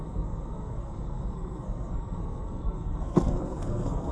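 Vehicle road noise recorded from a dashcam: a steady low rumble. A sharp knock comes about three seconds in, and a cluster of knocks and louder noise follows near the end.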